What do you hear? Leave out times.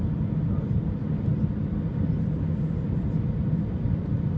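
Cabin noise inside an Airbus A319 on descent, heard from a window seat over the wing: the steady rumble of its CFM56 engines and the rushing air. A faint steady hum tone runs through it.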